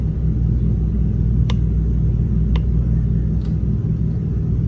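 Steady low background hum, with three faint clicks about two, three and four seconds in.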